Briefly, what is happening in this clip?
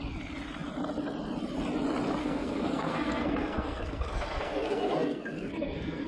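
Riding noise of a Giant Reign E+ e-mountain bike on a dirt trail: tyres rolling over packed dirt, with bumps and rattles from the bike and a steady rumble of wind on the microphone.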